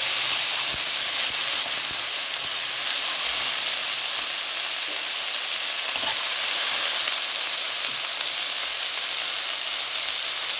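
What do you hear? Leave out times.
Shiitake mushrooms and onion stir-frying in soy sauce in a nonstick pan, sizzling steadily, with occasional light scrapes as a spatula turns them.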